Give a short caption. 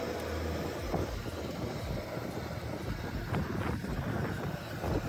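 Battered green chillies sizzling in a wok of hot oil on a gas burner, over a steady low rumble.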